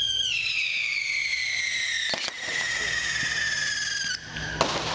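Whistling firework: a shrill whistle that sinks slowly in pitch for about four seconds and then stops, followed by a sharp bang and crackling near the end.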